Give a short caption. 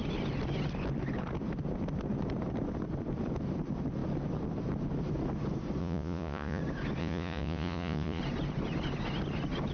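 Wind buffeting the microphone on a motorboat running at speed, over the boat's steady low engine drone. Now and then there is the hiss of water rushing past the hull.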